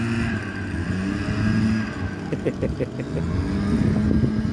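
An engine running steadily, its pitch wavering up and down a little.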